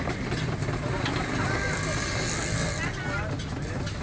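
A steady low engine-like rumble under faint background voices, with a brief high hiss about two seconds in.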